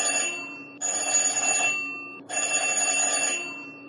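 Electric bell ringing in repeated bursts, each about a second and a half long, starting sharply and fading away, with a new burst about a second in and another about two and a half seconds in. It rings inside a bell jar that is still full of air.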